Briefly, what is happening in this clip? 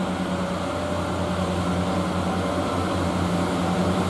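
Class 142 Pacer diesel multiple unit pulling away, its underfloor diesel engine a steady low throb that grows louder as the train draws nearer.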